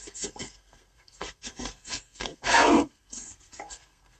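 A zippered fabric project bag being handled: irregular rustling and scraping, with short zipper rasps. The loudest is a brief downward-sweeping rasp about three seconds in.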